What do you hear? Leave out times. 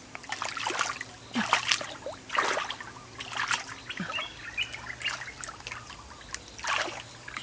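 Hands splashing and sloshing in shallow muddy water while groping for fish, in faint scattered bursts.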